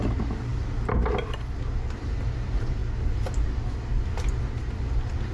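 A sharp knock about a second in, then a few light clinks of a spoon against a glass bowl as coconut cream is stirred in, over a steady low hum.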